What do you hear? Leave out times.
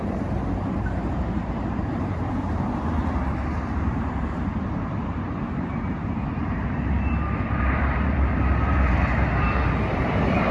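British Airways Boeing 787-9 with Rolls-Royce Trent 1000 engines on final approach, passing low overhead.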